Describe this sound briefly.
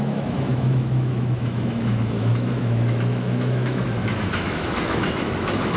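R32 subway train.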